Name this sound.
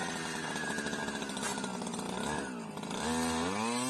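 brushcutter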